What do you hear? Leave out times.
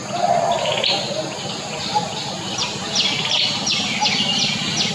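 Small forest birds chirping in quick runs of short high notes, repeated again and again, over a steady high-pitched hiss.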